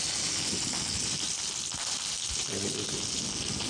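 Lemon butter sauce sizzling in a frying pan under a halibut fillet, a steady hiss that slowly fades, with a few light knocks.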